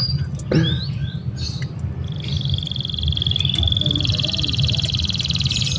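An animal's steady, high-pitched trill of very rapid pulses, starting about one and a half seconds in, with a couple of short chirps before it.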